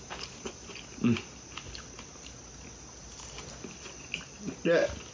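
A person chewing pieces of a fresh fig: soft, scattered wet mouth clicks, with a short hum about one and a half seconds in.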